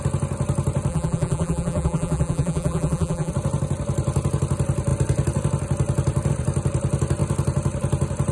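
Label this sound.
tiller engine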